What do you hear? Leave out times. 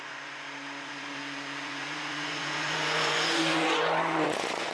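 Stage 3 tuned 1.9 TDI four-cylinder diesel of an Audi A4 B6 Avant accelerating hard, revs climbing and dropping again at each gear change several times over.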